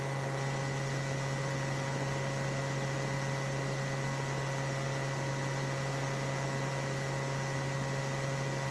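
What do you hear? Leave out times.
Paramotor engine starting up in flight.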